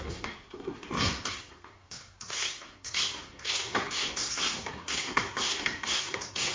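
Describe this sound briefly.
Ratchet socket wrench clicking in quick strokes as it tightens a mounting bolt through a steel ceiling bracket.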